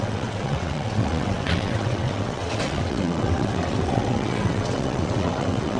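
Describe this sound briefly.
Busy street ambience.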